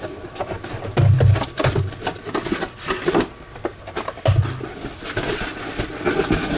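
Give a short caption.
A taped cardboard shipping case being torn open and its sealed trading-card hobby boxes slid out and stacked: cardboard tearing and scraping.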